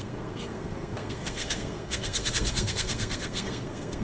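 Ink brush scrubbing on paper: a few scratchy strokes, then from about two seconds in a quick run of short back-and-forth strokes, about nine a second, lasting over a second. Faint.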